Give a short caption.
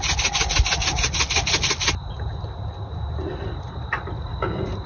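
McCormick crushed red pepper shaker shaken rapidly over the pot.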